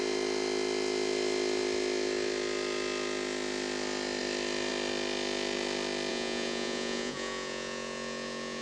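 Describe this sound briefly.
Hydraulic reversing concrete mixer's air-cooled engine running steadily at a constant speed.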